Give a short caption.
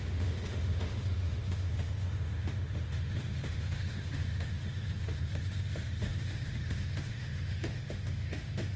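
Diesel locomotives hauling a limestone train pass close by under power, their engines giving a loud, steady low rumble.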